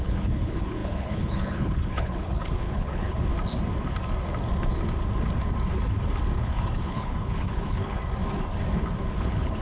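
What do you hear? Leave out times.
Steady wind rumble on the microphone and road noise from a bicycle riding along a paved road, with a few sharp clicks.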